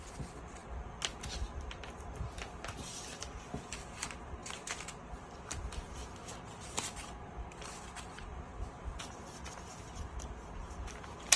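Paper dollar bills rustling as a stack of banknotes is handled and slid into the envelope pages of a ring binder, with scattered light clicks and one sharper click about eleven seconds in.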